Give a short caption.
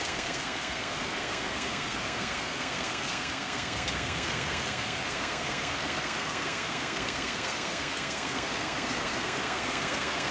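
Steady thunderstorm downpour: an even hiss of rain with scattered sharper drop ticks.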